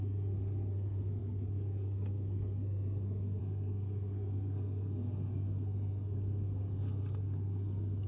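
Cabin noise of an ATR 72-600 turboprop: a steady, loud propeller drone from its Pratt & Whitney PW127-series engines, one constant low hum over a dense rumble.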